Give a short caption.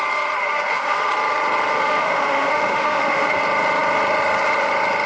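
Yamaha Ténéré 700's parallel-twin engine running under way on the road, a steady engine note whose pitch drops and climbs a few times as the rider changes speed.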